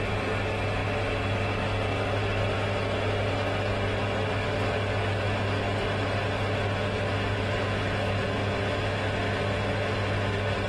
Berlin Bürknerstr., backyard window - the gas heating in my kitchen
cold early winter day. the gas heating in my kitchen produces an interesting range of sounds during operation. you hear 3 modes: on, idle, off. mic close to the device. very distant outside sounds in the end, maybe through the chimney.
Berlin, Germany